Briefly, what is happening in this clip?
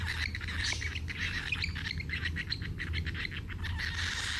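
Cockatiel calling while being hand-fed grape.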